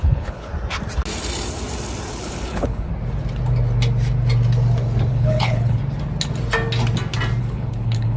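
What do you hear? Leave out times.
Fleetwood Bounder motorhome's slide-out room moving out under its electric motor.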